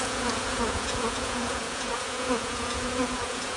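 Honeybees buzzing in large numbers, a steady hum whose pitch wavers slightly as individual bees fly close.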